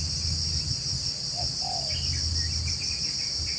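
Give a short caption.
Steady high-pitched trilling of insects, such as crickets.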